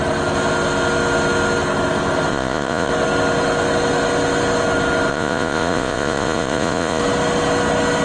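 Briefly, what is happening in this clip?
Siemens iQ300 front-loading washing machine with an iQdrive motor in its spin cycle: a steady hum and whine of drum and motor, its tones edging slightly higher in pitch across the stretch.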